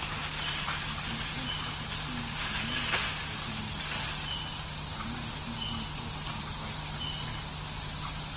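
Tropical rainforest insects droning steadily at a high pitch, with a short high note repeating about once a second and a faint low wavering sound beneath.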